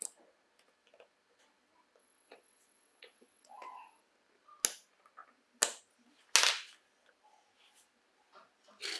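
Small sharp metallic clicks and snaps as a steel pick works the retaining ring and sleeve off an impact driver's bit-holder chuck, with three louder clicks around the middle and a short run of clicks near the end.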